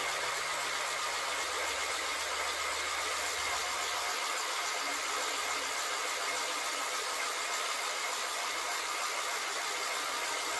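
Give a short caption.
A 19-inch ratchet kite-line reel spinning freely after a hard hand spin, its ratchet rattling so fast that it blurs into a steady mechanical whirring buzz.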